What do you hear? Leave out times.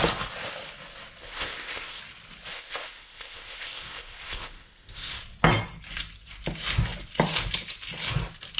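Kitchen knife chopping lettuce and slicing lemon on a wooden chopping board: runs of quick knocks of the blade against the board, with kitchen handling clatter in between.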